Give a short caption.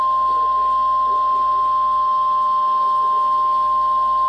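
NOAA Weather Radio 1050 Hz warning alarm tone: one loud, steady, unbroken high tone over faint receiver hiss. It is the alert signal that a warning broadcast is about to follow.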